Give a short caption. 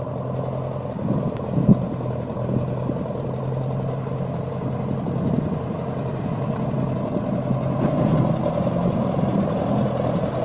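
Ferguson tractor engine, run on TVO (tractor vaporising oil), idling steadily with a low, even hum.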